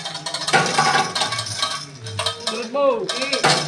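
Metal clinking and clanking as a large bronze ship propeller, slung from a rope and chain, is handled and shifted by hand, in a run of sharp knocks.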